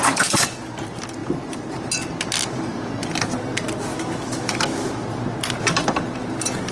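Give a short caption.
Metal clinks, knocks and scraping as a half-horsepower refrigeration compressor is handled, worked loose and lifted out of a beer bottle cooler.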